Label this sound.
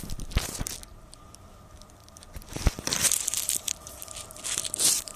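microphone noise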